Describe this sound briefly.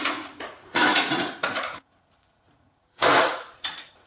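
Nordfab sheet-metal duct parts (pipe, sleeve, clamp and blast gate) clanking as they are handled and fitted together: about eight sharp metallic hits, some with a brief ring.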